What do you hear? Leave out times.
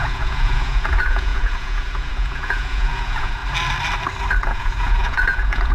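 Wind buffeting the microphone of a camera mounted on a hang glider in a fast, low glide, a loud, uneven rush, with scattered clicks and rattles from the glider's frame and rigging.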